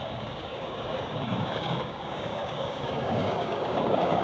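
Steady wash of outdoor city-street noise, rising a little near the end.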